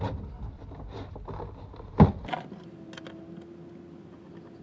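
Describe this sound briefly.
A half-inch wrench and other metal hand tools clinking, knocking and scraping as a bolt in a VW Beetle's interior is worked loose. The sharp knocks are scattered and there are bursts of rattling.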